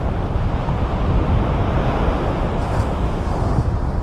Soundscapes > Nature
WATRSurf-Gulf of Mexico Sunrise at Perdido Pass, Medium Size Breaking Waves QCF Gulf Shores Alabama Sony M10
Sunrise at Perdido Pass Beach, 40 feet from Shore, early morning surf, breaking waves, medium surf.
beach, seaside, surf